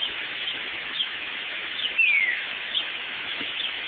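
Songbirds calling: one clear down-slurred whistle about two seconds in, with scattered short high chirps over a steady hiss.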